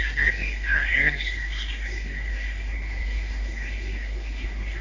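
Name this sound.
songbird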